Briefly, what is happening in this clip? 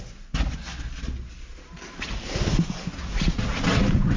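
Close handling noise on the camera.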